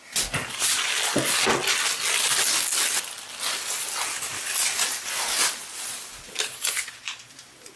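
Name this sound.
paper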